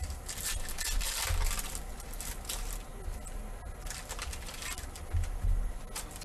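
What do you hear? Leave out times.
A trading-card pack's plastic wrapper crinkling as it is handled and opened, with cards shuffled in the hand, in irregular rustling bursts.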